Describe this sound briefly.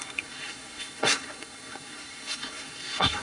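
Stones knocking as they are set down on a pile: a few scattered sharp knocks.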